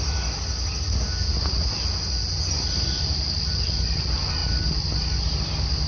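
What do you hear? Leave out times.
Steady high-pitched drone of an insect chorus, with a low rumble underneath and a few faint short chirps.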